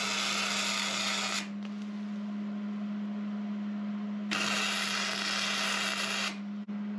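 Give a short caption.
Hobart Handler 210MVP MIG welder running flux-core wire, laying seven short tack welds.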